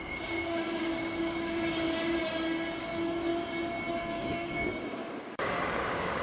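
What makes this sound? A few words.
freight train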